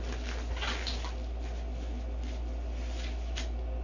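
Bubble wrap rustling and crinkling as it is pulled off a packed item, then cardboard being handled, with one sharp click about three and a half seconds in, over a steady low hum.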